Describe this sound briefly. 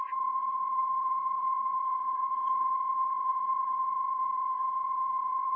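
Emergency Alert System attention tone for a severe thunderstorm warning: the single steady NOAA Weather Radio alert tone, played through laptop speakers.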